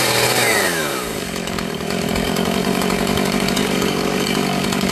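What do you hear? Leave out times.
Chainsaw cutting through a gum tree limb: two runs of revving under load with a lower idle between them.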